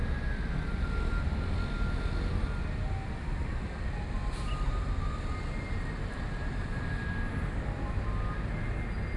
Sec., Minquan E. Rd., Zhongshan Dist. - soundwalk
Walking in the underpass, Environmental sounds, Walking on the road, Motorcycle sound, Traffic Sound, Binaural recordings, Zoom H4n+ Soundman OKM II